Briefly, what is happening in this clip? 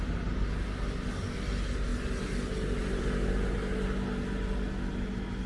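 A motor vehicle passing.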